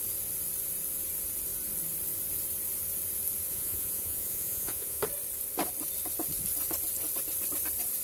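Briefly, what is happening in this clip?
Chopped onions and green chillies sizzling in oil in a nonstick frying pan, a steady high hiss.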